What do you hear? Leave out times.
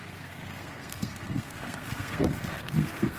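Wind rushing over a phone's microphone while riding a bicycle.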